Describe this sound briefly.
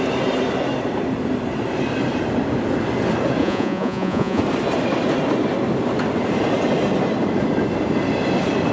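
Freight train of double-stack container well cars rolling past at close range, its wheels clattering steadily over the rail joints.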